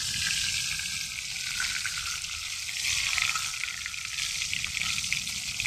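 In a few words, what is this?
frying fish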